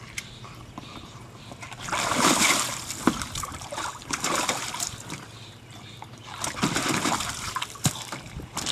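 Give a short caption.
Water splashing and sloshing in a plastic kiddie pool as a dog stomps and thrashes about with a boat bumper in its mouth, in about five louder bursts of splashing with quieter sloshing between.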